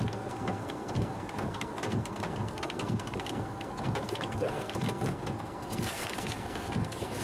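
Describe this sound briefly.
Rain hitting a moving car in a thunderstorm, heard from inside the cabin over steady road noise, with frequent low thuds.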